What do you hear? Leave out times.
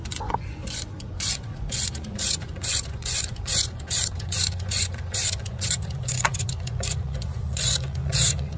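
Hand ratchet driving a bolt down.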